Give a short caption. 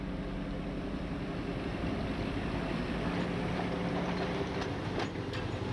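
Small diesel shunting locomotive running at low speed as it hauls a short train of wagons, its engine a steady low drone, with the wheels clicking over rail joints and giving short squeals as the train passes.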